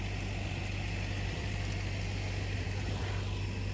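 Loud, steady engine drone with a deep low hum.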